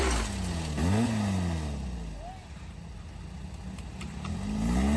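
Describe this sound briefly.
Dune buggy's air-cooled Volkswagen Beetle (Vocho) flat-four engine revving hard in repeated surges as the buggy climbs a steep dirt slope.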